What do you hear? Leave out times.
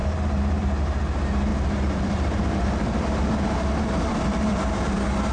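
Diesel locomotives of a CSX freight train approaching and passing.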